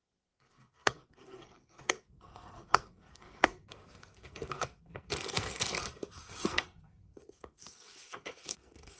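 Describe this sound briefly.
Toy packaging being handled and opened: rustling and tearing with sharp knocks.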